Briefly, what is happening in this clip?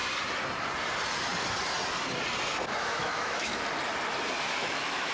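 Union Pacific No. 4466, an 0-6-0 steam switcher locomotive, venting steam in a loud, steady hiss, under steam and ready to work.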